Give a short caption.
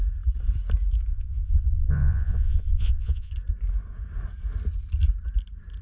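Wind buffeting the microphone in a steady low rumble, over the hiss and scrape of blades gliding on clear lake ice, with scattered clicks and knocks from the ice.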